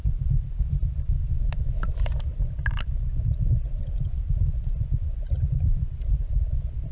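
Muffled underwater rumble picked up through a submerged camera, low and uneven, with a few short clicks between about one and a half and two and a half seconds in.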